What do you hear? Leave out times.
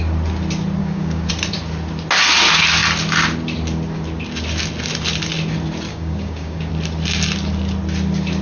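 Small pebbles of masato grit trickling from a scoop and clicking against one another as they are dropped around the succulent's stems.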